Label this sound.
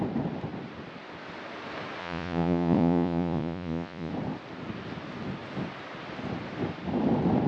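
wind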